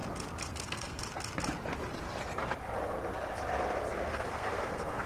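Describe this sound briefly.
Skateboard wheels rolling on street asphalt with a steady rumble, over the noise of passing traffic.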